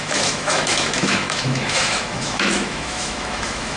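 Sheets of paper being handled and rustled, with small clicks and knocks, the loudest a sharp knock about two and a half seconds in; after that it settles to quiet room noise.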